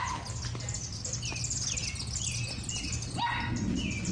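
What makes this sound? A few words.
dog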